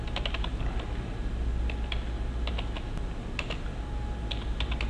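Computer keyboard being typed on: short irregular runs of key clicks with pauses between them, over a low steady hum.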